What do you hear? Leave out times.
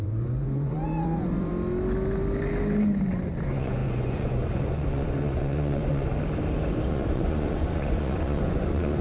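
The Honda buggy's engine accelerating under a driving load.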